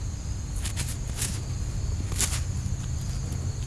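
Steady high-pitched insect chirring, with a few brief rustles of handling mixed in, the loudest about two and a half seconds in.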